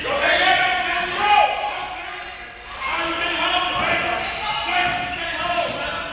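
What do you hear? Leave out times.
Basketball dribbling and bouncing on a gym floor during a youth game, mixed with shouting voices, all echoing in the large hall.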